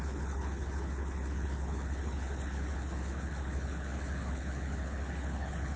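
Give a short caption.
A heavy engine idling with a steady low drone that does not change.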